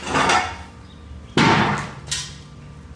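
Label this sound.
lift ramp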